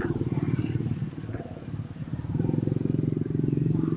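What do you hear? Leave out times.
A vehicle engine running steadily, with people's voices over it.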